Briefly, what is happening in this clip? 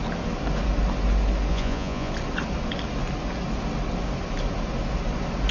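A person chewing a mouthful of rice.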